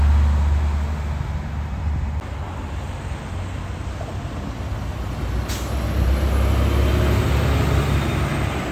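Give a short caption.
Diesel semi trucks passing at close range.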